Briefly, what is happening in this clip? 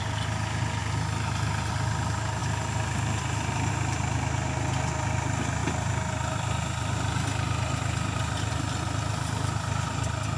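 New Holland 4710 tractor's three-cylinder diesel engine running steadily under load as it pulls a PTO-driven round baler, the baler's mechanism adding a steady higher whine.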